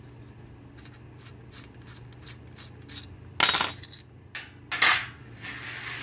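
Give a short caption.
Metal-on-metal work on a brake caliper over an aluminium baking tray: light clicks of a hex key turning the caliper-half bolts.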